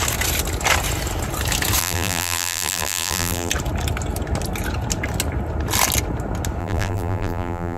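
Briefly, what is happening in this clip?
Paper burger wrapper and paper fry bag rustling and crinkling as they are handled, in several bursts.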